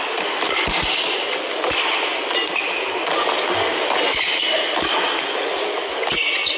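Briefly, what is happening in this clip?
Badminton rally: sharp racket strikes on the shuttlecock at irregular intervals, with brief shoe squeaks on the court mat, over steady arena crowd noise.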